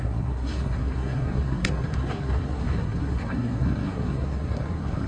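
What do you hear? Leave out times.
Wind buffeting the microphone in a steady low rumble, with small waves lapping and ticking against the shore rocks.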